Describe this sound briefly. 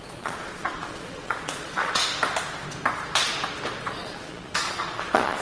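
Table tennis ball being hit back and forth in a rally, sharp pings off the bats and the table. The hits start a few at a time.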